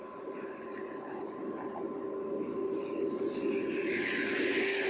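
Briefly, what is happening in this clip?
Electric bike under way at speed: a steady motor whine.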